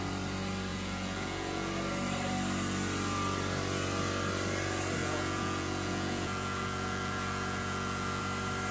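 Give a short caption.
Gravity-feed spray gun hissing as it sprays primer onto car body panels, over a steady mechanical drone.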